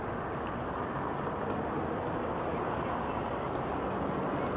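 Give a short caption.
Street traffic noise.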